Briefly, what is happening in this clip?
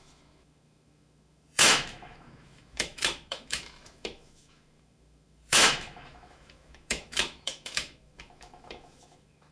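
CZ 457 bolt-action .22 LR rifle firing CCI standard velocity rounds.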